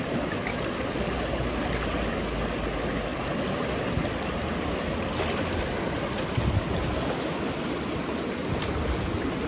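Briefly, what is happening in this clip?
River water rushing steadily over rocks, a continuous even rush with no distinct events.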